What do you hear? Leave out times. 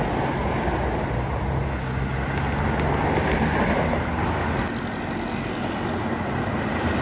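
Highway traffic with large diesel buses going by: engine rumble and tyre noise that swell several times as buses pass close.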